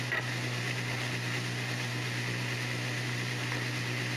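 Steady hiss with a low electrical hum, the background noise of an old recording, with one brief click about a third of a second in.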